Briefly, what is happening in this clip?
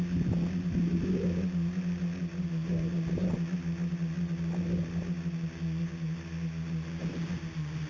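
Tricopter's motors and propellers droning at a steady pitch, heard from the camera mounted on the craft.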